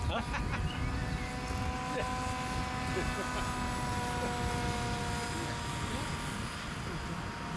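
Hobbyking Super G RC autogyro flying overhead, its motor and propeller giving a steady hum with a low rumble beneath.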